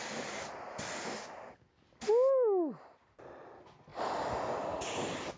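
Gravity-feed paint spray gun on a compressed-air hose spraying Cerakote in five bursts of hiss, trigger on and off, the third burst the longest, with the gun set to a wide fan pattern. About two seconds in, a short, loud pitched sound rises and then slides down.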